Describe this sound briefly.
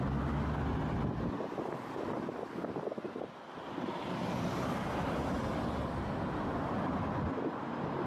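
Busy road traffic: cars and other vehicles running and passing close by, tyre and engine noise throughout.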